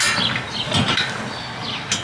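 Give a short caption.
Metal clicks and clinks as a hitch pin and its clip are worked through the steel hitch receiver of a hitch-mounted cargo carrier.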